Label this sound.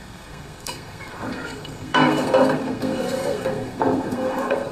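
ladle stirring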